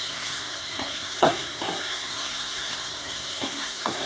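Onion-tomato masala with turmeric and chilli powder frying in oil in a nonstick pan, a steady sizzle, with the short scrape of a spatula stirring through it every second or so. This is the bhuna stage, the spices being fried on a slow flame until the oil separates.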